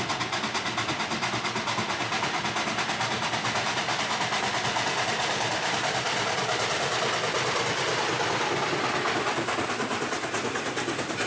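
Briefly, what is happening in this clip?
ALCO 2-8-0 Consolidation steam locomotive No. 60 running past with rapid, steady exhaust chuffs.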